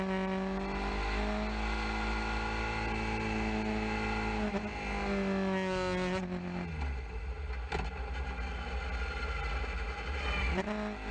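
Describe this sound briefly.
Suzuki V-Strom 650's V-twin engine running under way, its pitch rising and falling repeatedly with the revs as the bike accelerates and changes speed, over a steady low rumble.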